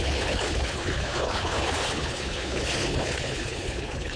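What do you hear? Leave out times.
Wind gusting across the microphone: a steady rushing noise with a low, uneven buffeting rumble that swells and eases.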